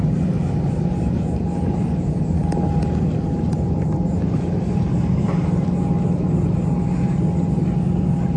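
A steady low motor hum with a thin, steady whine above it, unchanging throughout, and a few faint ticks.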